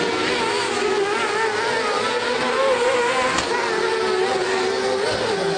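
Several autocross sprint-car engines running together as the cars race through a bend, their pitches wavering up and down as the drivers come on and off the throttle.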